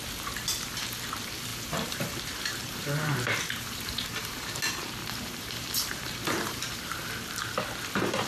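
Shrimp, meat and green onions sizzling steadily on a round Korean barbecue grill with a hot pot in its centre, the grill running hot. Scattered light clicks and taps sound over the sizzle.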